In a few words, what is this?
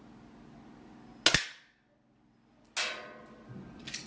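air pistol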